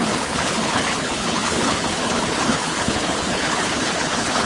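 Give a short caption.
Tractor-driven two-row potato combine harvester running: a steady, dense clatter of its steel-rod conveyors carrying potatoes and soil.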